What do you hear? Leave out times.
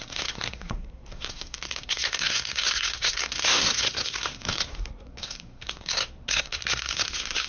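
Baseball card pack wrappers crinkling and tearing open by hand, with the cards handled and set down on a stack, in irregular bursts of crackling.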